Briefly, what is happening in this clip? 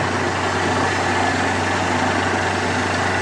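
Borewell drilling rig's engine running steadily with a low hum, under a continuous rush of water and air spraying out of the newly drilled bore.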